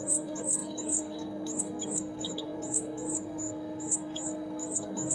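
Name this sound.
bird chick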